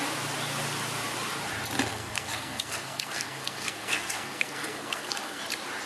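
Hot oil sizzling steadily with frequent small crackles and pops, from deep-frying wontons.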